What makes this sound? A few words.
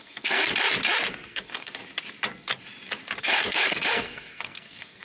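power tool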